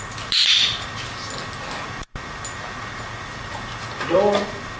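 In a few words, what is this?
clicker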